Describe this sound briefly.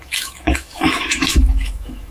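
Close-miked messy eating by hand: wet chewing and lip-smacking, with fingers squelching through egusi soup and pulling apart soft cooked fish. It comes as a steady run of irregular wet clicks and smacks, with a few heavier thumps.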